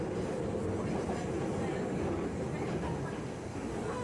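Running noise heard from inside a Hankyu electric commuter train car on the move: a steady rumble of steel wheels on the rails.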